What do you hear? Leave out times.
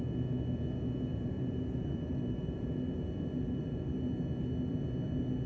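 Cabin noise of an Embraer ERJ-145 climbing after takeoff. Its rear-mounted Rolls-Royce AE 3007 turbofans drone steadily: a low hum and a low rush of air, with several faint steady whining tones above.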